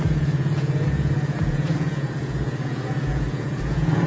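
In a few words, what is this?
ATV engine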